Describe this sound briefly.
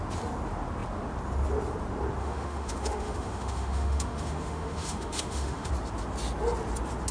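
Light scraping and crackling of potting mix being firmed into a small plastic pot around a cactus by hand and with a small trowel, over a low steady hum.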